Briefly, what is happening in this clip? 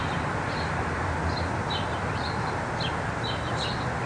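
Outdoor ambience.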